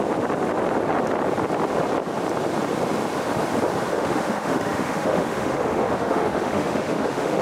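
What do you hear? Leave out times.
Stormy Black Sea surf breaking on a pebble beach: a continuous rushing wash of waves.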